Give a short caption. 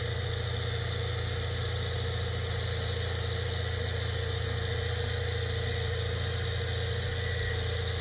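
Caterpillar D7R crawler dozer's diesel engine running under load as it pushes a heap of mud, a deep steady drone with a faint high whine above it.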